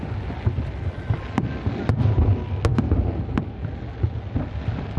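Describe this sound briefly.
Aerial fireworks shells bursting during a display: about a dozen sharp bangs at uneven intervals over a continuous low rumble of further bursts.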